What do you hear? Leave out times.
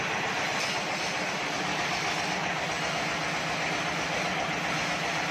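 A 26 hp diesel engine on a mobile circular sawmill running steadily with a fast, even pulse, driving the 70 cm saw blade, which spins free with nothing being cut.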